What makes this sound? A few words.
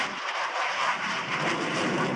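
jet aircraft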